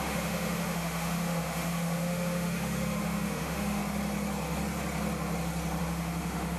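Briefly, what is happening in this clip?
Porsche 992 GT3's 4.0-litre flat-six, fitted with a SOUL Performance valved, catted exhaust, running at a low steady idle while the car creeps forward.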